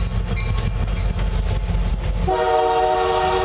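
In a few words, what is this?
train horn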